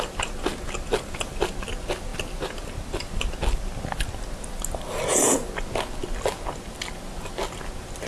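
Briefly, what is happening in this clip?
Close-miked eating: wet chewing and biting of boneless chicken feet and glass noodles in spicy broth, a steady stream of small irregular clicks and smacks.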